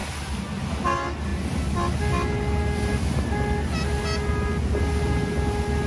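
Boat horns honking: a few short toots about half a second in, then long held blasts at more than one pitch overlapping, over the steady low rumble of the boat's engine and wind.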